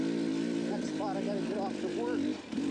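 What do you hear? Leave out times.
Dirt bike engine running at low speed on a rough trail, its pitch rising and falling as the throttle is worked.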